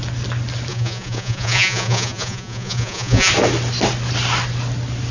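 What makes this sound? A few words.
rustling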